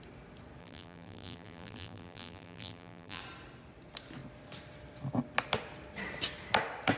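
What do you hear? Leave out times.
Small metal clicks, clinks and knocks from hand tools and a bolt as the front fuel-tank mounting bolt is driven in with a nut driver.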